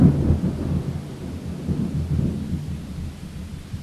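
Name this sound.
thunder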